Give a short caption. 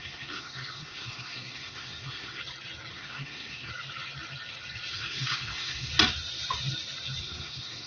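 Onion, garlic and chili masala paste, thinned with water, sizzling and bubbling in hot oil on a high gas flame, a steady hiss that slowly grows louder.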